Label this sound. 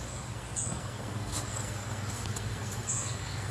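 bird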